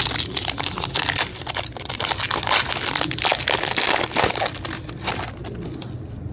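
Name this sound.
plastic wrapper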